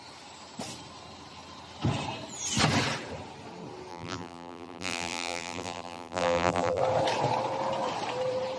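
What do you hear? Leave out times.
Thermoforming vacuum skin packaging machine running.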